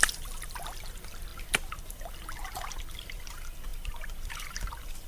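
Water splashing and trickling as a raw pig's head is rinsed by hand in shallow stream water, with scattered splashes, drips and a few sharp clicks.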